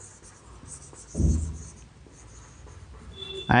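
Marker pen scratching faintly on a whiteboard in short strokes as words are written, with a brief low sound about one and a half seconds in.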